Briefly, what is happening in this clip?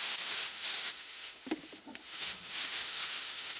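Footsteps rustling and crinkling through dry ground cover and scattered litter, in long stretches broken by a couple of short pauses.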